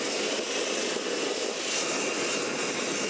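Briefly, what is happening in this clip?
Homebuilt kerosene-fuelled backyard gas-turbine jet engine running on its own in a self-sustaining run.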